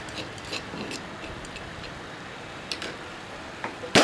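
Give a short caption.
Stone pestle pounding in a heavy stone mortar.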